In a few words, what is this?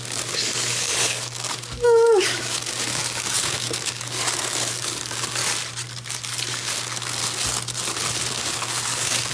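tissue paper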